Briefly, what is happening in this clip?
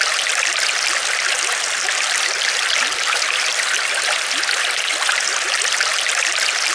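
Aquarium air bubbling: a steady, dense stream of small bubbles, full of tiny rising blips, with no pauses.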